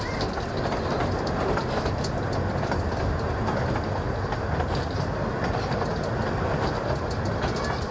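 Narrow-gauge (2 ft gauge) passenger train running, heard from aboard a carriage: a steady rumble of the wheels on the track with a scatter of sharp clicks, the clickety-clack of wheels over rail joints.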